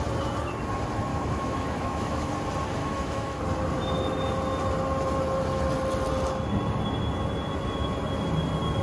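Steady mechanical rumble with several long, steady squeal-like tones over it, each lasting a second or more, like wheels running on a rail.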